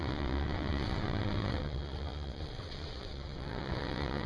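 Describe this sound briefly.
Jeanneau yacht's engine and bow thruster running under joystick control as it is pushed sideways toward a pontoon, churning the water.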